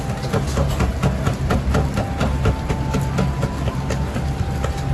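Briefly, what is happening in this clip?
Kitchen clatter.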